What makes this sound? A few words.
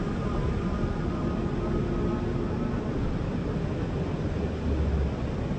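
wind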